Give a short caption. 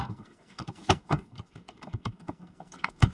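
Screwdriver and fingers working a wall switch's terminal screws and wires: irregular small clicks, taps and scrapes of metal on metal, with a few louder clicks among them.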